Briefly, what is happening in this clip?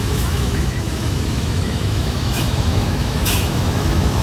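Wind buffeting a phone microphone outdoors.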